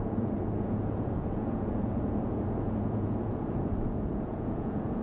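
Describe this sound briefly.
A 2014 Jaguar XKR's supercharged 5.0-litre V8, with tyre and road noise, heard inside the cabin while the car cruises at a steady engine speed.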